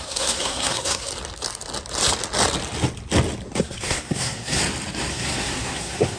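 Plastic packaging bags crinkling and rustling in irregular bursts as clothing is handled and unpacked from them.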